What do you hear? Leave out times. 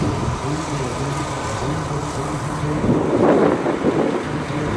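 DAF truck's diesel engine running as the truck, pulling a curtainside trailer, drives closer.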